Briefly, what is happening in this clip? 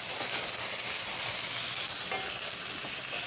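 Onions, bell peppers and andouille sausage frying in butter in a hot pan, sizzling.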